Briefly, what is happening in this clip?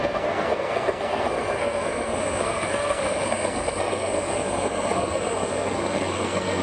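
Rocky Mountaineer passenger train's cars rolling past at speed.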